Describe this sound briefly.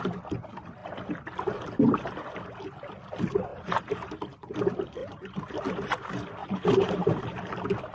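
Water slapping and knocking against the hull of a small outrigger boat on a choppy sea: irregular hollow thumps, a few louder knocks among them.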